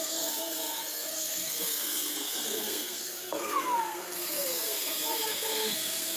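Handheld electric angle grinders with sanding attachments running and sanding a curved wooden piece. About three seconds in, one motor winds down with a falling whine. Soon after, the other starts up and sands again.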